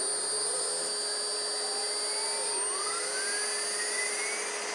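Small AC induction motor run at 12 volts from a DIY inverter, speeding up: a quiet whine that rises steadily in pitch over about five seconds, with steady high-pitched tones above it.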